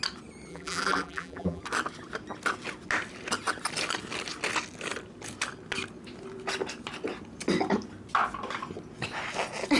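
Juice slurped and sucked through straws from small cardboard mango-drink cartons, with the cartons crinkling as they are squeezed and many short irregular clicks. A brief loud rasp near the end.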